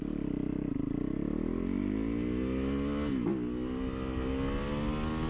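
Supermoto motorcycle engine accelerating hard. Its pitch climbs for about three seconds, dips briefly, then holds high and keeps slowly rising.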